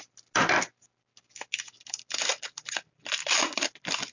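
Scissors snip through a foil-wrapped trading card pack with one loud cut about half a second in. The wrapper then crinkles and tears as it is pulled open by hand.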